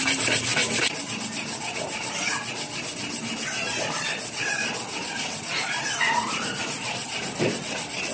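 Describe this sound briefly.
Hand-held abrasive tool rubbed rapidly back and forth along a forged steel knife blade, a steady rasping.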